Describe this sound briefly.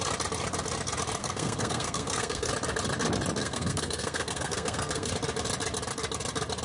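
Grumman F8F Bearcat's Pratt & Whitney R-2800 radial engine idling just after a cold start, propeller turning. A steady, loud run of rapid exhaust pulses that holds without a break.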